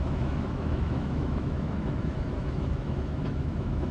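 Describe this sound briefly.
Heavy diesel earthmoving machinery running steadily with a low engine drone.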